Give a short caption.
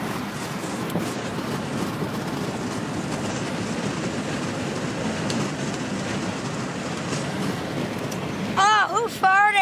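Steady road and engine noise of a moving car, heard from inside the cabin.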